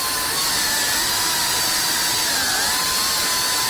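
3.5-inch cinewhoop FPV drone's motors and propellers whining steadily in flight, the pitch dipping briefly under three seconds in and coming back up as the throttle eases and returns.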